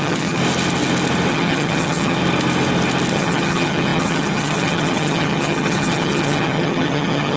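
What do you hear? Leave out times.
Arc welding crackling and sizzling on the steel axle housing in two long runs.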